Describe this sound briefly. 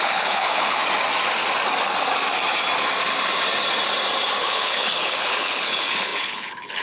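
H0-scale model train running along the track, its wheels clattering over the rails with a faint steady whine.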